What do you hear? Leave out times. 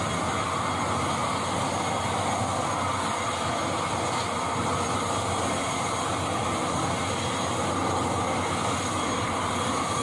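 Steady hiss and whine of an ATR 72-600 turboprop engine idling on the ground, even in level throughout.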